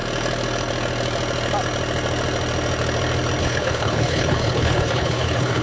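Excavator's diesel engine running steadily, its note growing a little louder and fuller about three and a half seconds in.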